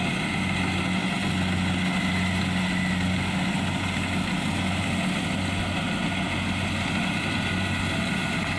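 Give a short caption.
Kubota DC-70 Plus combine harvester running steadily while harvesting rice: its diesel engine and threshing gear make a continuous drone with a regular low throb.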